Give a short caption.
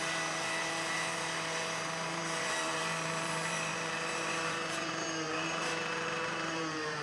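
Gas-powered rotary rescue saw running at full throttle while its blade cuts through a sheet-metal garage door, the engine's steady pitch under a loud grinding hiss from the blade.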